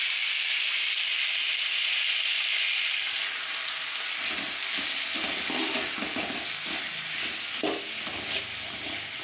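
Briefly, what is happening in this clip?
Tomatoes, onions and dried red chillies frying in an aluminium pan with a steady sizzle.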